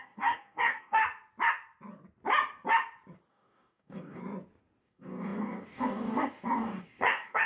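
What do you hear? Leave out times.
A young puppy barking in runs of quick, sharp yaps separated by short pauses.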